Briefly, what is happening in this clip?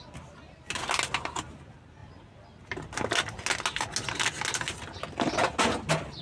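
Stiff foil trading cards being handled and swapped between the hands, in bouts of rustling and sliding card.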